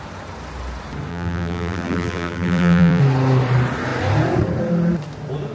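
A car driving past: engine and tyre noise swell to a peak about three seconds in, the engine note falling in pitch as it goes by, then the sound ends abruptly a little after five seconds in.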